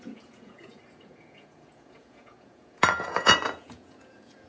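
Glass dishes clinking and clattering for just under a second, starting about three seconds in, with a bright ringing after the knocks. Before it there are only faint small handling sounds.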